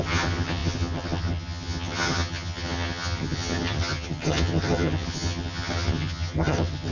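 Wind noise on a chest-mounted camera's microphone as a mountain bike descends a dirt singletrack: a steady low rumble, broken by scattered knocks and rattles from the bike over bumps, several of them in the second half.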